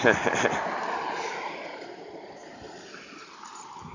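A car passing on the road, its tyre and engine noise fading away over the first couple of seconds.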